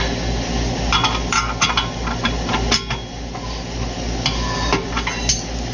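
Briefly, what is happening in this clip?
Irregular metallic clicks and clinks of a wrench turning the draw bolt of a manual knockout punch as it is pulled through the metal wall of an electrical box to cut a larger hole, over a steady low hum.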